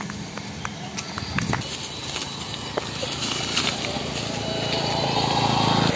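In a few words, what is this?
ambience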